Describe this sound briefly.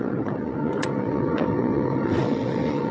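Garbage truck working at a dumpster.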